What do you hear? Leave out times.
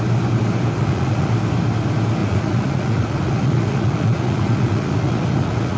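A steady low mechanical hum over even background noise, unchanging throughout.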